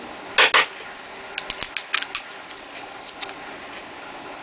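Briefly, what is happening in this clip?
Primer pocket cleaning tool working in the primer pocket of a brass 30-30 case, making short metallic clicks and scrapes.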